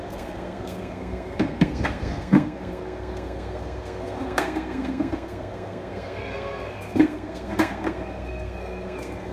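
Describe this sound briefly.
Plastic calf teat buckets being handled and stacked.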